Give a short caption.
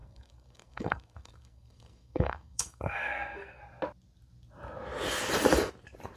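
Close-miked eating.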